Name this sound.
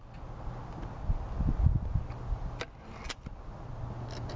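air rifle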